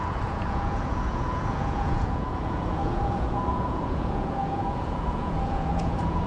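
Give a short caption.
Road traffic at a busy intersection: cars and trucks passing in a steady wash of tyre and engine noise, with low rumbling wind buffeting the microphone.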